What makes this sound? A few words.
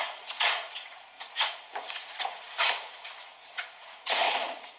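clicks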